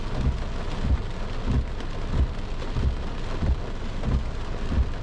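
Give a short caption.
Heavy rain drumming on a car's roof and windshield, heard from inside the cabin: a steady, loud patter with a constant run of deep thuds from big drops.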